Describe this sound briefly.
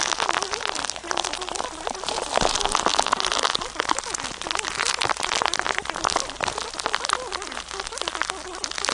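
Dense crackling and pattering made of many small clicks over a steady hiss, like rain on a surface.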